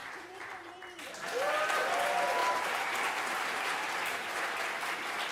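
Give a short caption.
Concert audience applauding.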